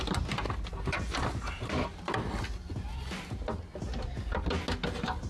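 Carbon-fibre instrument cluster surround being pried loose and lifted off a car dashboard: a string of sharp, irregular clicks and knocks as the panel is worked free.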